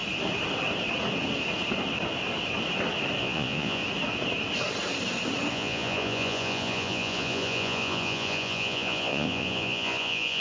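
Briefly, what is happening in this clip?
Steam-hauled passenger coaches rolling slowly along the platform amid hissing steam.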